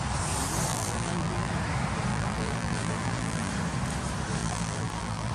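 Steady rumble and road noise of a motor vehicle running close by, swelling just after the start and then holding level.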